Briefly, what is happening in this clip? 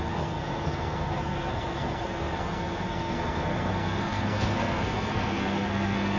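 Caterpillar 631E wheel tractor scraper's diesel engine running under load as the machine drives, with a steady mechanical whine over the engine noise.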